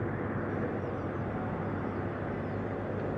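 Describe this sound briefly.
International semi truck's diesel engine running as the rig rolls slowly across the lot, a steady drone.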